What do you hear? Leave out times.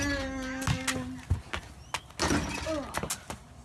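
Basketball thudding on a concrete patio around a missed free throw.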